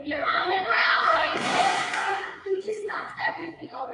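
A woman talking, with a brief rushing noise lasting under a second about one and a half seconds in.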